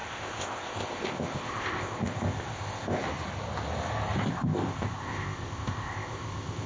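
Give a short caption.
A few faint, irregular taps, like water dripping.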